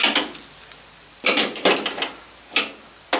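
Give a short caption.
Ratchet wrench with a socket extension clicking in short runs, with pauses and metal knocks, as the nuts holding a door handle inside a car door are turned.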